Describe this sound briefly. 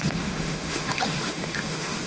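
Water sloshing and splashing around a pike being drawn in on the line in shallow lake water.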